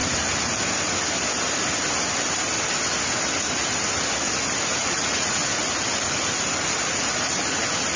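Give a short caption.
Heavy rain falling steadily: a dense, even hiss with no let-up.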